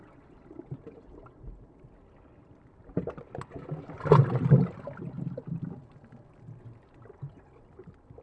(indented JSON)
{
  "title": "Coz-pors, Trégastel, France - Burping Water in a crack of a rock [Coz-pors]",
  "date": "2019-04-01",
  "description": "L'eau s'écoule dans une petite fissure le long du rocher.\nThe water flows in a small crack along the rock.\nApril 2019.\n/Zoom h5 internal xy mic",
  "latitude": "48.84",
  "longitude": "-3.52",
  "timezone": "Europe/Paris"
}